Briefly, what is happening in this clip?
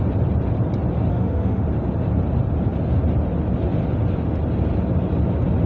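Steady road and engine noise of a car cruising at highway speed, heard from inside the cabin.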